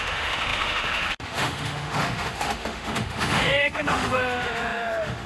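Forklift engine running steadily, cut off abruptly about a second in and followed by the lower, uneven running of another heavy vehicle's engine. Near the end a voice calls out twice, the second call long and drawn out.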